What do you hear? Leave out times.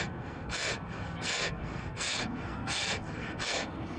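Breath of fire (kapalabhati-style yogic breathing).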